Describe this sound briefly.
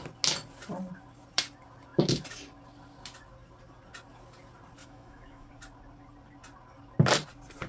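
Mahjong tiles clicking and clacking on the table as players draw and discard, in irregular sharp knocks, some much louder than others. A faint steady hum lies underneath.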